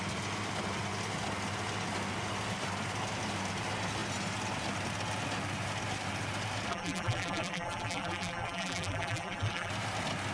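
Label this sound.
tractor engine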